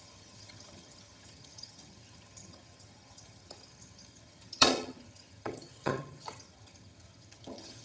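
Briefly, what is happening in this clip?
Sliced onions frying in hot oil in an aluminium pot.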